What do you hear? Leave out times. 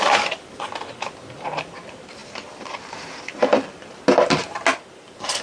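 Unboxing handling sounds: a ribbon pulled loose, a cardboard presentation box lid lifted open, and a cloth dust bag rustled and lifted out.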